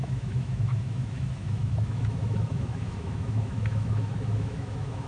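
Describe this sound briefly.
Steady low hum with a rumble underneath and a few faint ticks.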